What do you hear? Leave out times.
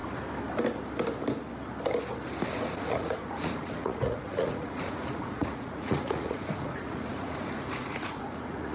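Silicone kitchen utensils being unpacked and set into a utensil holder: scattered light taps, knocks and packaging rustles, bunched in two busy stretches, over a steady background hiss.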